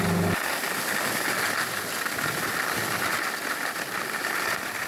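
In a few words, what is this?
machine hum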